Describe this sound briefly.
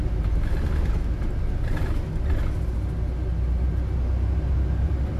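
A car driving, with a steady low rumble of engine and tyre noise. A few brief knocks break through it.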